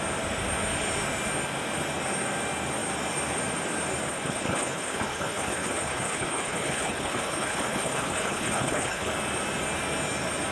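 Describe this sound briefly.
Boeing 777-300 airliner's jet engines running at idle: a steady rush of noise with thin, even whining tones over it.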